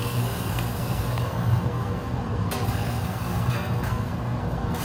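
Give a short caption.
Steady roar of a glass studio's gas-fired glory hole and exhaust fans, with a low hum underneath and short hissing rushes several times through.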